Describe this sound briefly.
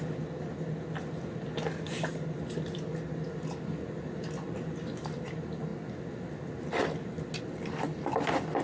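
A dog eating wet, sloppy food (chicken, brown rice, egg and vegetables) from a plastic bowl: irregular wet smacking, chewing and lapping.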